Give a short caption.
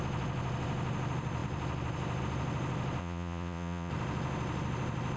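Engine of a small fishing-boat-style charter boat running steadily under way: a constant low hum, with rushing noise over it.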